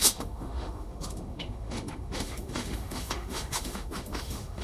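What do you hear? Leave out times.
Close-miked eating by hand: wet chewing and lip smacks on a mouthful of rice and rohu fish curry, with fingers squishing and mixing rice on the plate. There are many small clicks throughout, over a steady low hum.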